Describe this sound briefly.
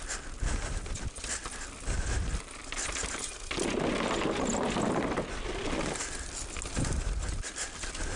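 Canyon Sender downhill mountain bike ridden fast over a rough, rocky trail: continuous rattling and clattering with many sharp knocks as the tyres, suspension and frame hit stones and roots.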